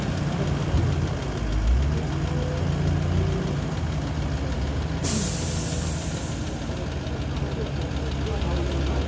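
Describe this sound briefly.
A motor vehicle engine running nearby, a steady low rumble throughout.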